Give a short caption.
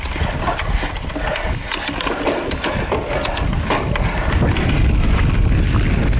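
Wind buffeting the microphone of a camera on a mountain bike ridden at speed, over a steady rumble of tyres on a dirt trail.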